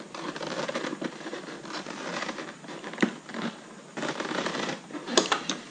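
Irregular rubbing and scraping with scattered light clicks, then a few sharper clicks in the last second.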